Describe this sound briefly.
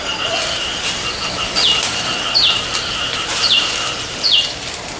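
Birds and insects calling outdoors.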